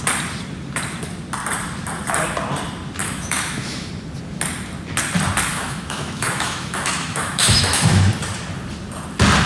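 Table tennis ball clicking off the bats and bouncing on the table, a series of sharp, irregular ticks, with one loud hit near the end.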